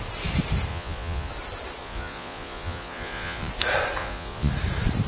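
Insects chirping in a high, evenly pulsing trill, over a low rumble on the microphone, with a brief sharper sound about three and a half seconds in.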